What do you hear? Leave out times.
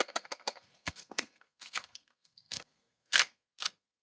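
Close-up handling of a Kinder Surprise egg.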